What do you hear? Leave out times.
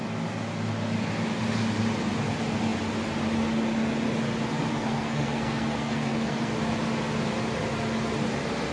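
Steady machine hum with a low drone over an even hiss, like a ventilation fan or air-conditioning unit running.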